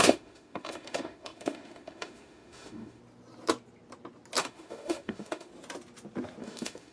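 Fingernails and fingers clicking, tapping and scratching on the plastic body of a new embroidery sewing machine while picking off packing tape: irregular light clicks, with one louder knock just after the start.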